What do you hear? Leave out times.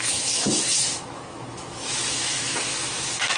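Hand rubbing the back of a sheet of paper laid on a gel printing plate, a papery rubbing hiss.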